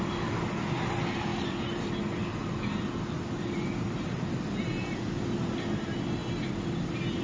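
Steady drone of a truck's engine and tyres heard inside the cab while cruising along the road, with a constant low hum.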